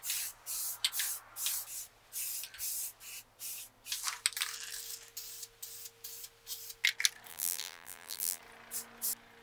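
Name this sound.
spray can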